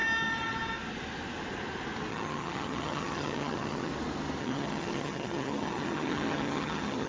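A vehicle horn sounds and cuts off about half a second in, followed by steady road-traffic noise of car and fire-truck engines and tyres moving slowly past.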